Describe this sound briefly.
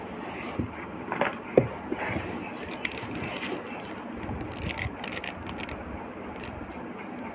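Paper packing in a cardboard box rustling and crinkling as small product packs are handled and lifted out, with scattered light clicks and taps of plastic packaging.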